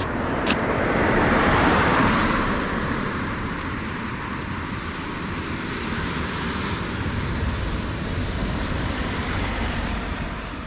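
Road traffic going by: the noise swells as a car passes about one to two seconds in and again more gently later, over a steady low rumble, then fades out at the end.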